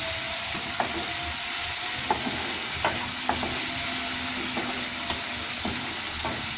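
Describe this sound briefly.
Onion and spice masala sizzling in a frying pan with a splash of water, stirred with a wooden spatula that scrapes and clicks against the pan. This is the masala being cooked down, and the sizzle slowly grows quieter.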